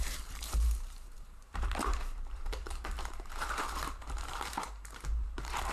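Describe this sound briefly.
Hockey card hobby box being opened by hand: its plastic wrap torn, the cardboard lid lifted and the foil-wrapped packs pulled out and stacked, crinkling and rustling in irregular bursts with sharp clicks.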